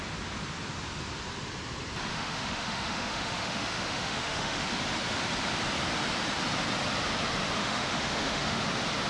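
Steady rushing roar of the Kalhatty waterfall heard across the valley. About one and a half seconds in it becomes fuller and brighter, and it grows slowly louder after that.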